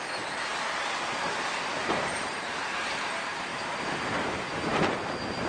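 Steady rush of jet aircraft engine noise on an airport apron, with a thin high whine running through it and a few short knocks about two seconds in, at five seconds and just before six.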